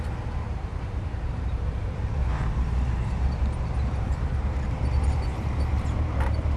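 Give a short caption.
Heavy diesel engine of earthmoving machinery running steadily, a deep rumble with no marked revving.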